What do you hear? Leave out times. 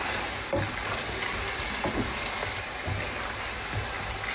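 Hot oil sizzling steadily around glutinous rice flour fritters (badua) deep-frying in a frying pan, with a few sharp pops scattered through.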